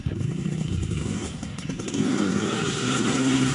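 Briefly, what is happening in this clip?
Dirt-bike engines revving and easing off, the pitch rising and falling with throttle and gear changes.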